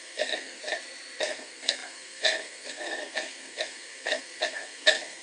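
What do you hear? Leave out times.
Cotswold Heritage model beam steam engine ticking over slowly on live steam.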